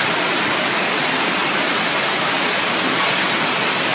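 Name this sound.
background noise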